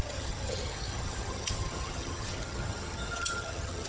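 Two sharp little clicks, the second louder, a little under two seconds apart, from the plastic-and-metal inner frame and parts of a Nikon Coolpix S02 compact camera being handled and worked apart by hand.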